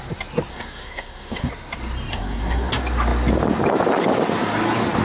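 2021 Ford Bronco with its 2.3-litre turbocharged four-cylinder, driving with the top off. The engine runs low and quiet, then the engine and road noise get louder from about three and a half seconds in, with a sharp click near the middle.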